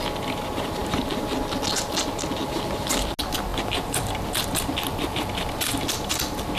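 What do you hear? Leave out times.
Guinea pigs chewing watermelon: runs of quick, soft crunchy clicks as they bite and chew the juicy flesh, with a few louder bites now and then.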